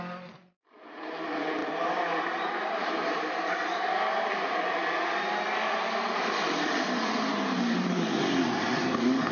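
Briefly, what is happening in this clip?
Ford Fiesta R5 rally car's turbocharged 1.6-litre four-cylinder engine at full throttle, its pitch climbing and dropping back with each quick upshift.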